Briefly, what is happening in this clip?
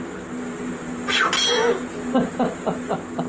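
Steel hand tools clinking as the wrench is taken off the flywheel puller and put down.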